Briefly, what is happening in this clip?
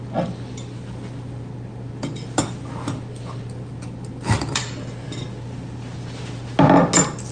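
Metal clinks and knocks as the cylinder of a two-cylinder jet ski engine is worked loose and lifted off its studs.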